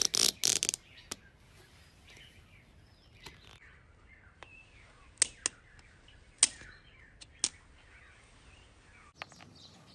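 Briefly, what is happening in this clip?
Plastic straps of a strap toggle bolt clicking as the anchor is worked into a drywall hole.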